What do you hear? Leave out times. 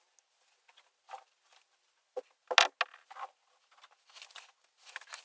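Whiteboard marker drawing on a whiteboard: short, irregular strokes.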